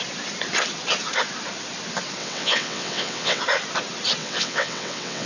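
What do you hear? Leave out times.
A bull terrier puppy playing and pouncing at a small object on brick paving: about a dozen short, sharp little sounds at irregular intervals.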